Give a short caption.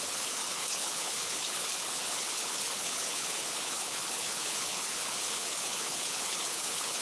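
Steady hiss of heavy rain, mixed with the rush of muddy floodwater pouring down an eroded slope.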